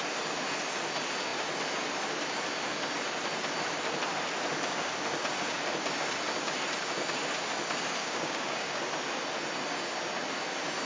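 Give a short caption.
Heidelberg Speedmaster SM 102 F sheetfed offset printing press running in production, a loud, steady mechanical noise that holds at one level without letting up.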